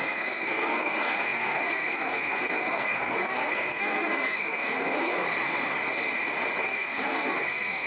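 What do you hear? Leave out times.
Steady chorus of night insects with soft pulsing high notes, under the faint, irregular whooshing of burning fire-staff wicks swung through the air.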